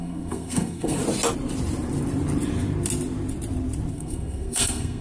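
Sharp metallic clicks of pliers against an old oil lamp's metal frame: one about one and a half seconds in, a weaker one near the middle, and the loudest near the end, over a low background hum.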